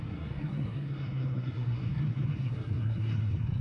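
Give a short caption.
A tortoiseshell stray cat meowing, over a steady low rumble of traffic.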